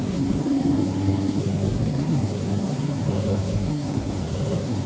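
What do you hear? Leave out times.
Distant engine drone: a low, steady hum.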